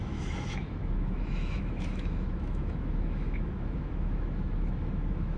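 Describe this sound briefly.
Parked SUV's engine idling with the air-conditioning blower running, a steady low drone inside the cabin.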